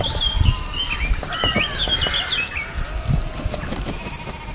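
Animal calls, a run of short, high, wavering calls that thin out after the first few seconds, with a few faint knocks from a knife working a gutted pollack on a wooden chopping board.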